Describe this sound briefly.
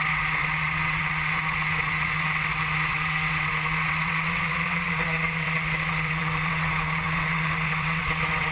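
Yamaha R1 sport bike's inline-four engine running at a steady cruise.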